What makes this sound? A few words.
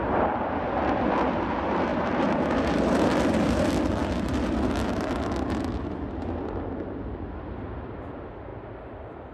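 jet aircraft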